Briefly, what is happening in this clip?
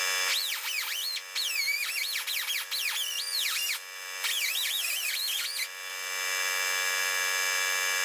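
Handheld cut-off wheel slicing through the rusted steel bottom of a 1963 Chevy C10 door skin. It runs as a high whine in several long passes with short breaks, the pitch wavering into squeals as the disc bites.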